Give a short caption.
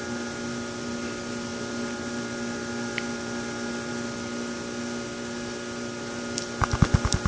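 Steady electrical hum, with three spells of rapid rattling and swishing as a plastic gold pan holding water and black sand concentrate is shaken by hand.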